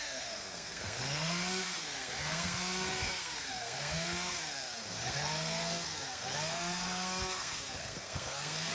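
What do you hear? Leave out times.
Gasoline chainsaw carving wood, revving up and down over and over.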